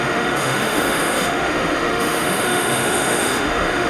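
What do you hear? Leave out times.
Hand file rasping against a spinning O1 tool steel bar in a lathe, breaking the sharp edge in about six strokes, over the steady running of the lathe.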